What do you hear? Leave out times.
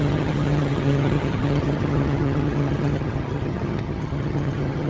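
Interior ride noise of an empty RTS transit bus under way: a steady low rumble of engine and road.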